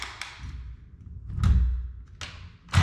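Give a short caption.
Cordless power tool motor running on copper pipe: a short burst.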